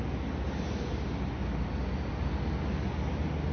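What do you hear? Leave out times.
Street traffic.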